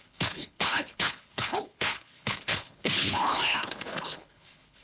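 A rapid run of dubbed kung fu punch and kick impact effects, two or three sharp whacks a second, mixed with fighters' grunts. About three seconds in comes a loud, noisy burst lasting about a second.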